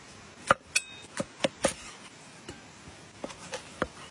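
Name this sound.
knife chopping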